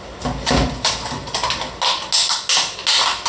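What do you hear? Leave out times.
Kitchen utensils and cookware clattering as they are handled.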